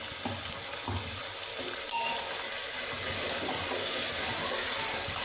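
Potato and jackfruit pieces frying in mustard oil in an open pressure cooker: a steady sizzle while a spoon stirs them, with a few light knocks and one sharp clank of the spoon against the pot a little over one and a half seconds in.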